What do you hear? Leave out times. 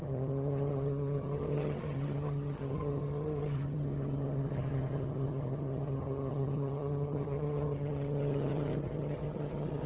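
Motorcycle engine running at highway speed with wind and road noise.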